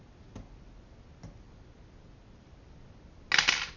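Small fly-tying tools being handled while the thread head of a streamer is whip finished: two faint clicks early on, then a loud, short clatter near the end.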